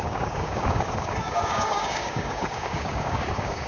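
Passenger train running, heard from inside a coach at an open window: a steady running noise with irregular low thuds.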